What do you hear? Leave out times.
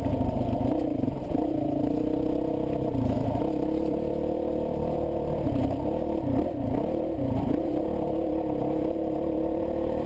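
Honda CRF450X dirt bike's single-cylinder four-stroke engine running under way on a trail.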